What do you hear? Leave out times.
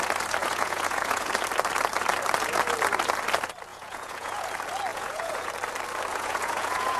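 Studio audience applauding, with a few scattered shouts.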